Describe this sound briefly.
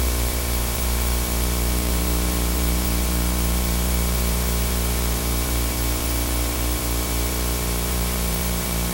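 Steady low electrical hum and faint hiss of VHS tape playback, with no programme sound.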